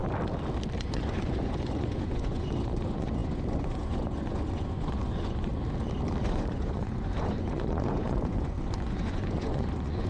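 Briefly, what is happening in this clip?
Wind buffeting the microphone of a camera on a racing bicycle moving at speed, a steady loud rush with tyre and road noise, and a scattering of short clicks and knocks.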